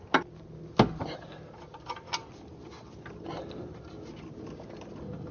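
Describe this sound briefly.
Hand ratchet clicking and steel tools clinking against a rear brake caliper as its bolts are undone.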